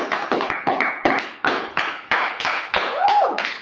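Scattered hand claps, a few people clapping unevenly at about four claps a second. Near the end a brief high tone rises and falls over them.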